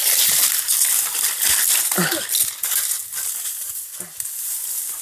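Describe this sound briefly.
Leaves and twigs rustling and crackling as someone pushes quickly through dense brush.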